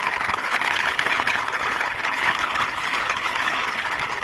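Hard plastic wheels of a toy dump truck rolling along a rough stone ledge, pushed by hand: a steady gritty rolling noise.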